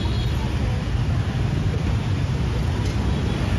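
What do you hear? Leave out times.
Steady city street traffic: a continuous dense rumble of passing vehicles.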